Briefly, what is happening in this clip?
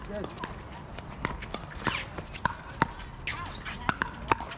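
Pickleball paddles striking the hollow plastic ball and the ball bouncing on the hard court: many sharp pops spread through the rally, with players' voices now and then.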